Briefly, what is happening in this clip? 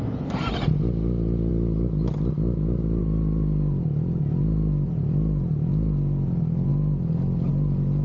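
Yamaha R6's inline-four engine running at low revs as the motorcycle rolls slowly.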